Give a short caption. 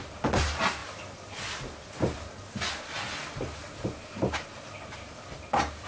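Soft bread dough being kneaded by hand in flour on a board.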